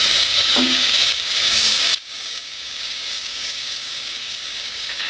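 Diced potatoes and onions sizzling in hot oil in an aluminium pot, stirred with a silicone spatula. About two seconds in, the sound drops sharply to a quieter, steady sizzle with no stirring.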